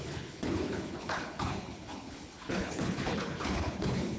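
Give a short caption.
Kicks and strikes landing on handheld kick pads: an irregular run of thuds and slaps, several at a time, each with a short echo off the hall.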